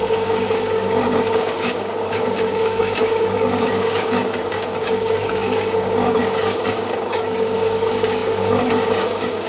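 Small electric toy motor running steadily with an even hum, over faint gritty scraping and ticking.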